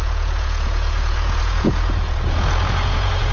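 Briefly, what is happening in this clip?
Farm tractor engine running steadily, its block heater having let it start in the cold.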